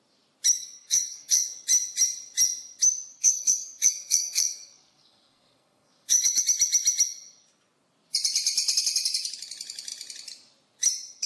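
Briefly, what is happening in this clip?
Lovebirds chirping in rapid bursts of sharp, high chirps.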